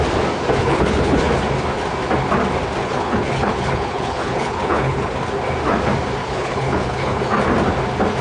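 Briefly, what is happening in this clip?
Tram running along its track, heard from inside the cab: a steady rumble of wheels and motors.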